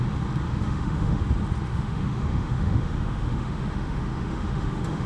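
A vehicle engine idling, a steady low rumble heard from inside the cab.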